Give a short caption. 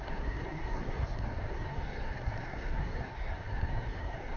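Motorcycle riding steadily on a dirt road: an even engine drone and tyre noise under a heavy low rumble of wind on the microphone.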